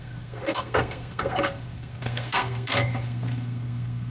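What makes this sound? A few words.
screwdriver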